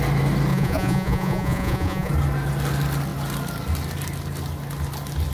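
Thin plastic bag crinkling and rustling in the hands as it is pulled over a graft and tied, over a steady low hum.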